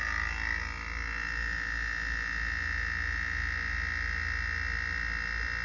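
Range Rover L322 Hitachi air suspension compressor switching on and running continuously: a steady high whine over a low pulsing hum. It keeps running without managing to raise the vehicle, the 'vehicle lifting slowly' suspension fault.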